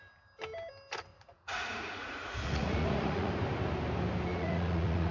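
Ford 6.2-litre SOHC gas V8 being started: a few clicks as the key is turned, the starter cranks from about two seconds in, and the engine catches quickly about half a second later, settling into a steady idle.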